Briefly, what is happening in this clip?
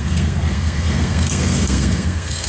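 Scissors snipping through a horse's thick tail hair.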